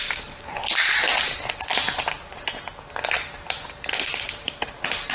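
A silver foil packaging bag crinkling and crackling in irregular bursts as it is handled and pulled open.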